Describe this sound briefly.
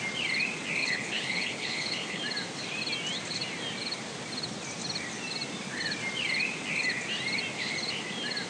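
Nature ambience: a cricket chirping steadily in an even pulsing rhythm.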